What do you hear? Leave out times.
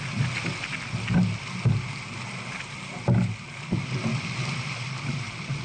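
Water rushing along a J/24 sailboat's hull and wind on the microphone as the boat sails downwind at about 7 knots, a steady noisy wash broken by irregular low thumps.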